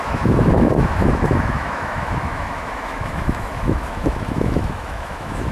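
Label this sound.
wind noise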